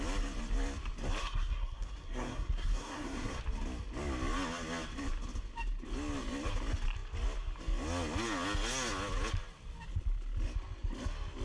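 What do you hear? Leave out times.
Enduro dirt bike engine revving up and down continuously as it is ridden through the woods trail.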